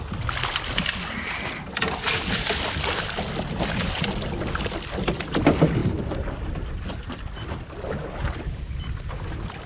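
Wind rumbling on the microphone over water splashing and lapping beside a small boat as a hooked fluke is brought to the net, with scattered knocks of the net and gear against the hull.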